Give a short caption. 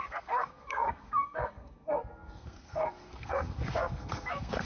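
Segugio Italiano hounds baying.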